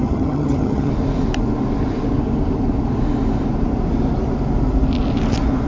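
Steady machine hum, an electric motor running without change, with a couple of faint clicks about one and a half and five and a half seconds in.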